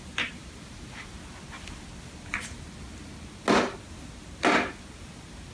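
A child's coloring marker striking paper on a plastic toy desk: a few irregular sharp taps, the two loudest about three and a half and four and a half seconds in.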